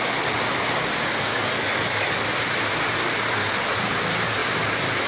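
Floodwater rushing through a flooded house: a steady, unbroken rush of water.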